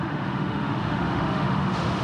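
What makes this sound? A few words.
freight train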